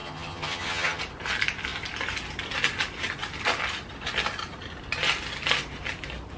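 Aluminium foil strip crinkling and crackling as gloved hands fold and crease it up around a section of hair, in a series of short irregular bursts.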